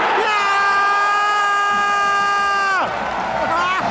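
Football crowd in the stands cheering. About half a second in, one long, steady, high held note starts over the crowd, lasts about two and a half seconds and drops away abruptly. There is clapping near the end.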